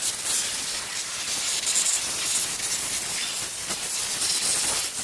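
Compressed-air blow gun hissing steadily as it blasts nest debris out of a lawn tractor engine's cooling fins and flywheel area.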